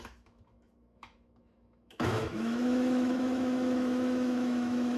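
A few light clicks, then about two seconds in a countertop blender's motor starts, winds up quickly and runs at a steady whir. It is blending a thick mix of soymilk, bananas, roasted peanuts and oatmeal.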